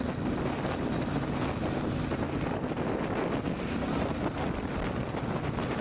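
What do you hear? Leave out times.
Motorcycle engine running steadily at riding speed, heard from on the moving bike, with wind rushing over the microphone.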